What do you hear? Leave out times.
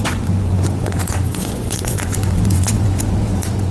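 Paper cutouts and stickers rustling and crinkling as they are handled and pressed onto a sketchbook page, with scattered sharp clicks of fingertips and nails.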